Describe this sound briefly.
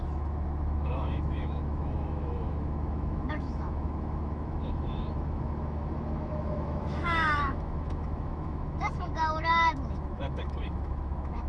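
Steady low drone of a car's engine and tyres at motorway speed, heard inside the cabin, with a few short high-pitched voice sounds now and then.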